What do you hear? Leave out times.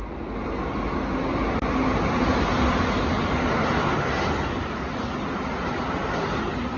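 Electric train running through the station at speed without stopping: loud wheel-on-rail rumble and rushing noise that swells and eases a few times.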